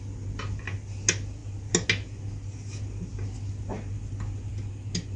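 Scattered faint clicks and light taps, about ten in all at uneven spacing, as a hand handles the metal seat mechanism plate and its bolts and knob on a gaming chair. A steady low hum runs underneath.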